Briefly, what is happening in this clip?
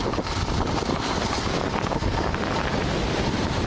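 Steady, loud wind rush buffeting the microphone of a snowboarder riding downhill, mixed with the board scraping and carving over packed, groomed snow.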